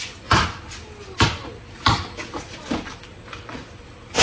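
Basketball dribbled on a concrete slab: a few separate bounces about a second apart, then a louder, longer hit near the end.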